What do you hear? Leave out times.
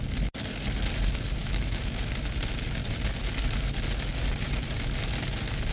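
Heavy rain beating on a truck's windshield and roof, heard from inside the cab, over the steady hum of the engine and tyres on a wet road.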